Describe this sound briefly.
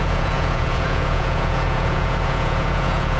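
Sea Bass water bus's engines running while under way, a loud, steady low drone heard from inside the passenger cabin.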